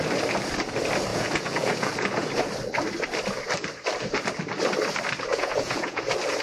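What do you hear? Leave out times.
Drum-style chicken feather plucker running, its spinning rubber-finger plate tumbling a scalded Cornish broiler, while a hose nozzle sprays water into the drum.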